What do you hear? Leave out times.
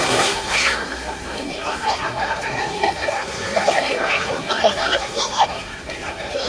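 Several children's voices shouting and chattering at once while playing in a swimming pool.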